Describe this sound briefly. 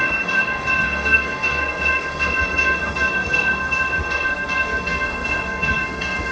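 Railroad grade-crossing warning bells, more than one, ringing together in a steady, unbroken repeating ring: the crossing's warning that a light rail train is approaching.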